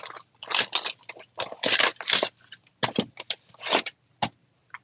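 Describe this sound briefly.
A 2023 Topps Finest baseball hobby box being torn open by hand: irregular crackling and crinkling of its wrapping and cardboard.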